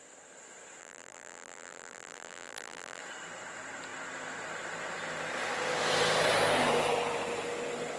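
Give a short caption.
A car driving past close by.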